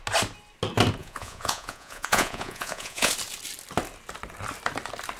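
Cardboard rustling, scraping and crinkling as a Museum Collection baseball card hobby box is opened and its sealed mini boxes are handled and pulled out, in many irregular sharp crackles.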